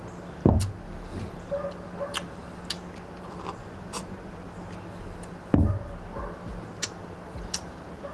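A person drinking from a mug: scattered small clicks of sipping and mouth noises, with two dull thumps about five seconds apart, over a steady low hum.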